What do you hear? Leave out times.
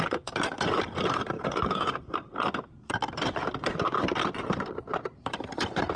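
Toy dishes, cups and plastic play food clattering and scraping against each other as a hand rummages through a plastic storage bin, a dense run of small clicks and knocks with brief pauses.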